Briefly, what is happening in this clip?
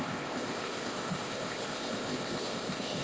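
Running water of a stream: a steady rushing, in three shots cut together.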